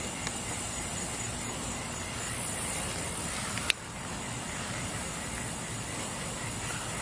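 Steady outdoor hiss, with one sharp click just before the middle.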